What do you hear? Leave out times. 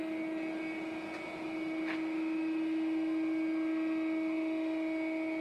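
Steady machinery hum in a machine shop: one strong mid pitch with fainter overtones, unchanging throughout.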